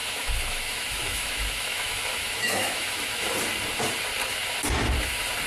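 Footsteps and kitchen items being handled at a counter: a few knocks and clatters, the loudest a thump about five seconds in, over a steady hiss.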